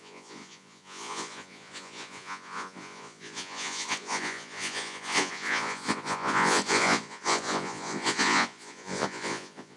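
Plastic bubble wrap crinkling and rustling as a package is unwrapped by hand, starting about half a second in and growing louder in crackly bursts in the second half.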